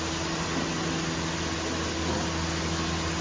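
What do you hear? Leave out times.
CNC router spindle running with a steady tone while routing grooves in a wood panel, over the noise of its dust extraction.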